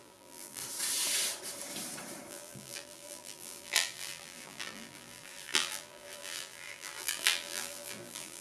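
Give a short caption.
Origami paper rustling and crinkling as it is folded into a module.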